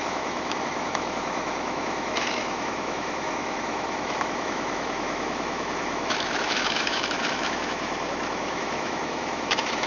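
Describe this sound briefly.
Ski drag lift running: a steady mechanical hum from the haul cable travelling over the tower's sheave wheels and the drive.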